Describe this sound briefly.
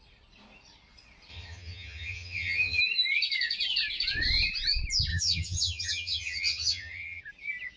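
Small songbirds singing in bursts of fast, high twittering and warbling.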